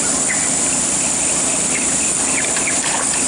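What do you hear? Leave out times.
Steady high-pitched chorus of insects.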